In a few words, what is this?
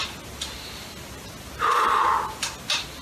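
breathing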